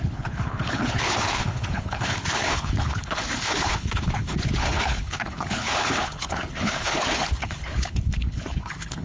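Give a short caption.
Irregular splashing and sloshing of shallow muddy water in quick, uneven bursts.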